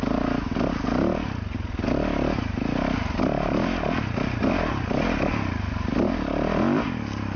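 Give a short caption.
Yamaha YZ450FX dirt bike's 450 cc single-cylinder four-stroke engine, held in first gear and revving up and down as the bike works along rough trail. Frequent short knocks and rattles from the bike run under the engine.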